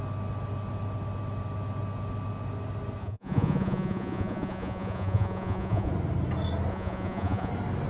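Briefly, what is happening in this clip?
Wirtgen 240i soil stabilizer's diesel engine running steadily, with a steady high whine over its hum.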